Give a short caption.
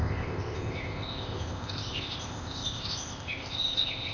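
Small birds chirping and trilling over a steady low background rumble.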